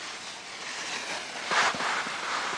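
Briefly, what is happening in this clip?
Rushing noise of skiing downhill with the camera.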